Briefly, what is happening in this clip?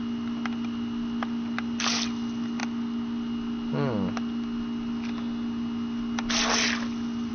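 Small remote-control toy jet ski (Syma) running in short spurts: three brief splashing, hissing bursts of its water jet, over a steady low hum. It runs only intermittently, a fault the owner complains of.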